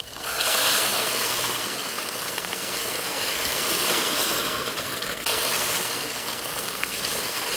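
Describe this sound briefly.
Boiling water poured into a pan of semolina roasting in hot butter, hissing and sizzling loudly as it hits the hot grains.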